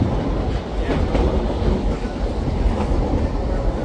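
Narrow-gauge passenger train running, heard from an open car: a steady rumble of wheels on track, with the clickety-clack of wheels over rail joints a few times.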